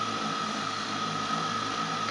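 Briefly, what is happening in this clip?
Electric motor spinning a steel wood-splitting bit, running steadily with a high-pitched whine as wood is pressed against it.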